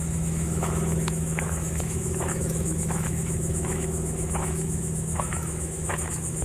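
Steady high-pitched chorus of insects such as crickets, with footsteps crunching on a gravel path about once a second, over a steady low hum.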